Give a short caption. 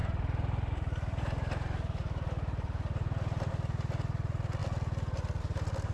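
A small motorcycle engine running steadily while riding over a rough dirt track, with scattered knocks and rattles from the bumps.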